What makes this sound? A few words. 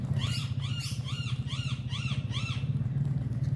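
parakeet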